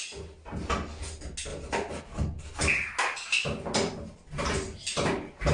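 Irregular knocks, clunks and rattles from a sliding door hanging on its roller rail as the spacers under it are pulled out and the door settles onto its rollers.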